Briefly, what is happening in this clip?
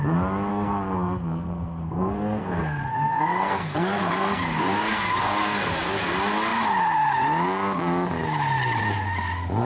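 Lada 2105 rally car's four-cylinder engine driven hard.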